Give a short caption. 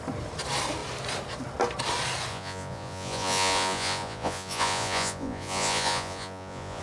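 Wooden screed board scraped across stone dust along pipe rails, screeding a paver base level: repeated gritty swishes with scattered clicks and knocks.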